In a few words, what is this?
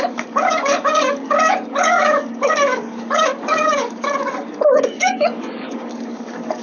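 cat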